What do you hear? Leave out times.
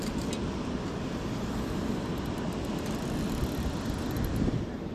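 Steady rush of churning river water below a dam.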